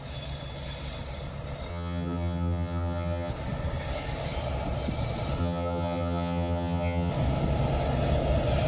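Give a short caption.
Two TÅGAB TMY diesel-electric locomotives running in multiple, with Nohab-built bodies and EMD two-stroke V16 engines, approaching and passing close while hauling a loaded timber train.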